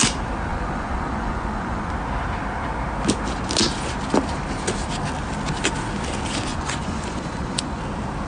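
Hands handling an Adidas Yeezy Boost 750 sneaker and its velcro ankle strap: a few short, sharp clicks and snaps over quiet handling. The loudest comes just at the start and another about three and a half seconds in.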